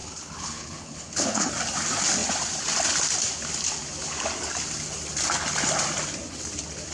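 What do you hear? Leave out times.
Macaques wading and splashing through shallow, duckweed-covered pond water: irregular splashes and sloshes that come in bursts.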